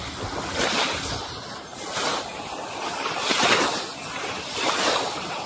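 Gentle sea waves lapping and washing, a soft rush about every second and a half over a steady background of water noise.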